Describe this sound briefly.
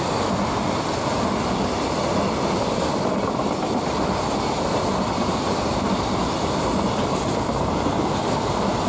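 JR Freight EH500 electric locomotive hauling a container freight train past at speed. A humming tone rises slowly as it approaches.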